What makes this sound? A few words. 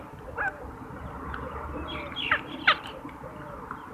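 parakeet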